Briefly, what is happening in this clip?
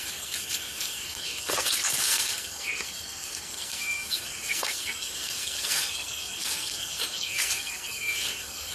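Forest ambience.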